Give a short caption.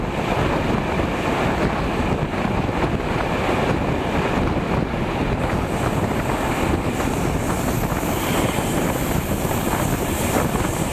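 Wind buffeting a microphone held outside the window of a moving passenger train, over the steady running noise of the train on the rails.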